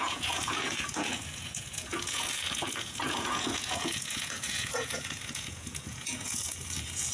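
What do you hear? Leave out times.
An egg frying on a flat griddle.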